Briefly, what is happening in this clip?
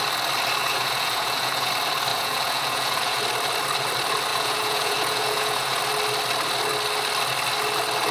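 Milling machine running steadily at about 1200 RPM with a fly cutter in the spindle, a steady high whine over the motor and drive noise.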